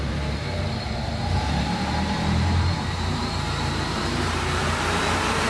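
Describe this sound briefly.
Ema F121 single-spindle shaper being switched on after wiring: a steady low electric hum with a couple of clicks.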